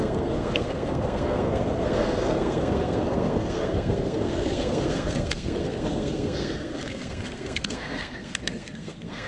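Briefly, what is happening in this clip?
Mountain bike riding fast down a dirt trail covered in dry leaves: steady rush of tyres on dirt and leaves mixed with wind on the microphone.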